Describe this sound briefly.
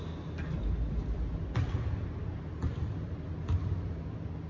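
A basketball bouncing on a hardwood gym floor in irregular dribbles, about ten sharp thuds.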